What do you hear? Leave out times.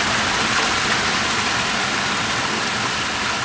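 Fountain water splashing steadily, spilling from an upper basin and from small arcing jets into the pool below.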